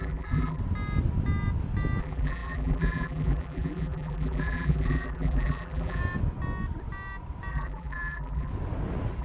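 Paragliding variometer beeping, short pitched beeps at about three a second that shift up and down in pitch, the vario's climb signal in rising air. The beeping breaks off for about a second and a half a little before halfway, resumes, and stops near the end, over steady wind rushing across the microphone.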